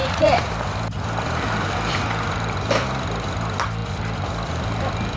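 Driving-range background of faint voices and a low steady hum, with one sharp crack of a golf club striking a ball about three and a half seconds in.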